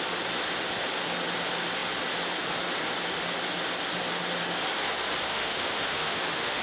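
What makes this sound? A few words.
CNC lathe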